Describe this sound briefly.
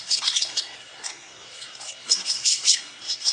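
Lovebird chicks begging while being hand-fed formula from a syringe: short bursts of rapid, high chirps, repeated over and over with brief pauses.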